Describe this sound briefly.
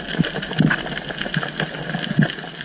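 Underwater ambience heard through a GoPro housing: a faint steady hiss scattered with irregular sharp clicks and crackles.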